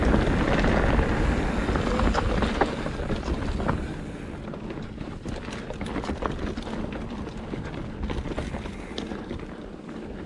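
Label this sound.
trail riding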